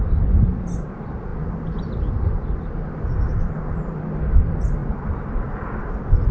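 Wind buffeting the microphone in uneven gusts, with small birds chirping faintly now and then.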